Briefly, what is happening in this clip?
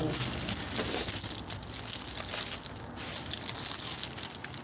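Packaging crinkling and rustling in irregular bursts as items are handled and unwrapped.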